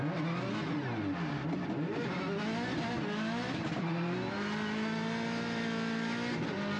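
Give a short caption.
Subaru race car's turbocharged flat-four engine revving hard from inside the cabin.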